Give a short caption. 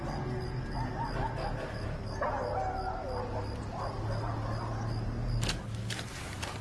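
A dog whining several times over a low steady hum.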